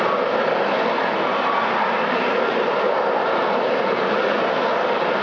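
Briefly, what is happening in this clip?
Lockheed Martin F-35B's F135 jet engine and shaft-driven lift fan running in short-takeoff/vertical-landing mode, a loud, steady jet noise that holds without break as the jet hovers and moves off slowly in lift-fan-borne flight.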